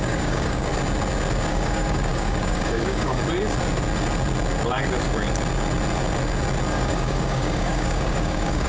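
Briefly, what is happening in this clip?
Steady, loud cockpit noise of a Boeing 777 flight simulator: a constant rush with a low rumble, the simulated engine and airflow sound of the airliner in flight, with a thin high whine running over it.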